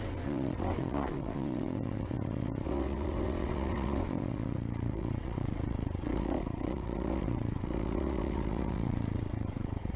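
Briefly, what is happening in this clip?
Dirt bike engine ridden off-road, its revs rising and falling with the throttle.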